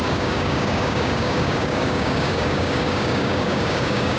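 Steady aircraft noise over an airfield, with a faint steady hum running through it.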